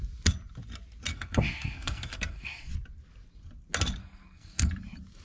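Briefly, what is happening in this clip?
Pipe wrench turning a brass threaded fitting onto an old iron pipe: irregular metallic clicks, knocks and scrapes as the jaws take up and the threads wind in.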